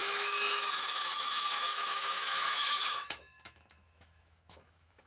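Cordless circular saw starting up and cutting through a pressure-treated board for about three and a half seconds, then the blade spinning down with a fading whine.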